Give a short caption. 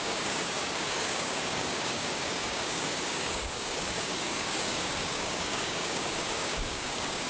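Irrigation canal water pouring steadily through a row of openings in a concrete water-dividing weir and splashing into the pool below: a constant rush of falling water.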